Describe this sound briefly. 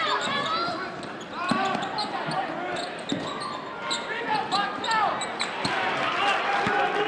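Basketball game in a gym: the ball bouncing on the hardwood floor a few times and sneakers squeaking, over steady crowd chatter in a large echoing hall.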